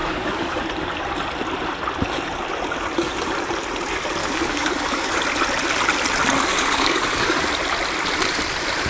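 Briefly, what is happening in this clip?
Creek water running and trickling over rocks in a steady rush.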